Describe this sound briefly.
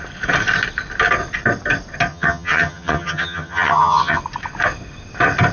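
Zebra doves calling.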